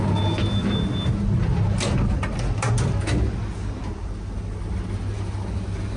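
Vintage OTIS lift doors opening, with a short high beep about half a second in and a cluster of sharp clunks halfway through, over a steady low hum.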